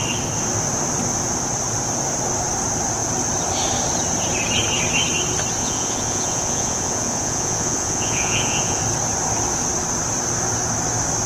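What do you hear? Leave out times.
Steady high-pitched drone of insects, over low outdoor background noise.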